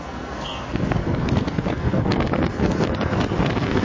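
Wind buffeting the microphone, getting louder and gustier about a second in, over the rumble of a moving car.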